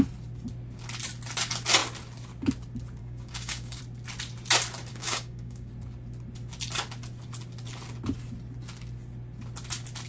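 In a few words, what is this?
card pack wrapper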